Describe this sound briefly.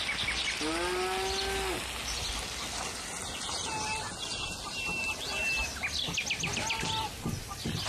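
Songbirds chirping and trilling.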